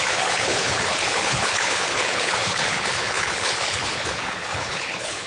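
A large crowd in the bleachers of a school gymnasium applauding. Many hands clap at once, the clapping echoes in the hall, and it dies away near the end.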